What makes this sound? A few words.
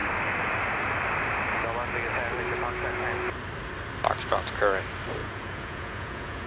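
aircraft radio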